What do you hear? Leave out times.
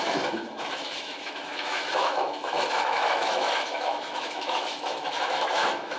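Irregular rustling from a white wrapped item or cloth being handled and worked in the hands.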